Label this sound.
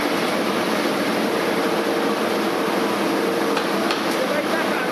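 factory machinery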